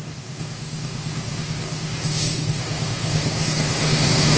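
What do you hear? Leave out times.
A CC206 diesel-electric locomotive hauling a train of stainless-steel passenger coaches passes close by at speed.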